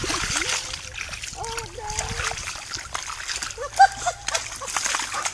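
Muddy puddle water splashing and sloshing irregularly as a dog rolls and wallows in it, with a person's voice calling out briefly twice.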